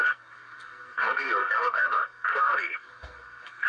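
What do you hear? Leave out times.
NOAA Weather Radio broadcast voice speaking through a small radio speaker, narrow and tinny, with a faint steady hum between the words.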